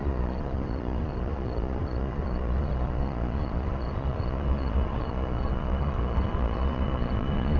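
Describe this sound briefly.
Airbus A319's CFM56 jet engines on the takeoff roll, heard across the airfield: a low rumble that slowly grows louder.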